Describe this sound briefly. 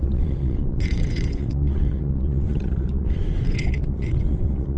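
Steady low wind rumble on the microphone, with short rustles and scrapes from boots in mud and dry reeds and from hands handling a freshly landed blue catfish.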